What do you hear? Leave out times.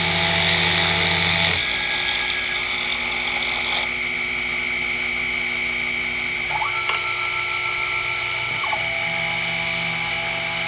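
Sherline CNC mill drilling holes in an aluminium plate.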